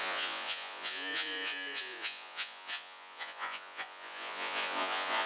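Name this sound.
knocks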